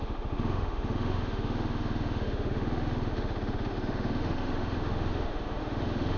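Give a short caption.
KTM 690 Enduro R's single-cylinder engine running at low revs.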